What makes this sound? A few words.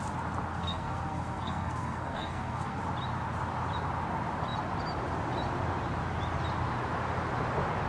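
bird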